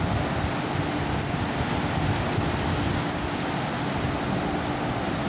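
Steady, loud rushing noise of ocean surf and wind, with a faint steady hum underneath.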